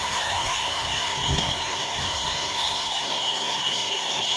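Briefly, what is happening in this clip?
G-scale LGB model locomotives running along garden-railway track, their motors and gears giving a steady whir that wavers in pitch.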